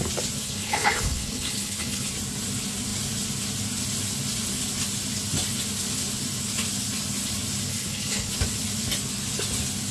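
Steady sizzling hiss from cooking on the stove, with a few faint knocks as cooked sticky rice is turned out of a woven bamboo steamer basket.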